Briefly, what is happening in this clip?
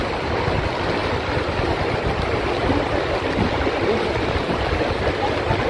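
Floodwater running across a street as a steady rushing noise.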